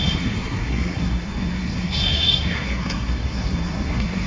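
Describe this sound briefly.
A steady low engine hum.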